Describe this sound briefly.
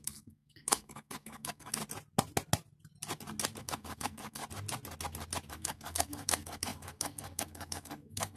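Wire whisk stirring flour into a thick batter in a plastic bowl.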